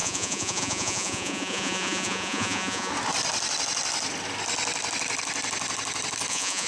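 A&K Para SAW airsoft electric machine gun firing full-auto, a rapid even clatter of shots. The first burst stops about half a second in and a second burst starts about two-thirds of the way through. The utility vehicle's engine runs steadily underneath.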